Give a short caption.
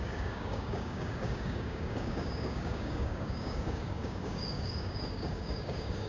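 Container freight train rolling past, its wagon wheels clattering steadily on the rails.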